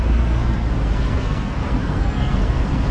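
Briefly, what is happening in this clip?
Rainy city street ambience: a steady hiss of car tyres on the wet road mixed with light rain.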